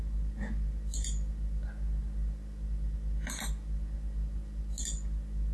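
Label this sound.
computer mouse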